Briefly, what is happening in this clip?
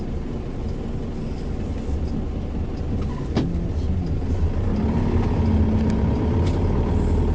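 Inside the cabin of a Hino Liesse II (SDG-XZB50M) minibus on the move.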